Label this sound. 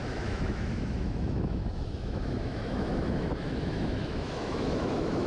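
ocean surf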